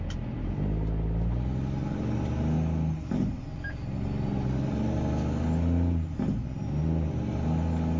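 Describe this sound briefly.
Straight-piped Cummins diesel in a Kenworth C500 pulling up through the gears. The engine note climbs in each gear and drops back at each of about eight shifts, with a high whistle that rises and falls along with it.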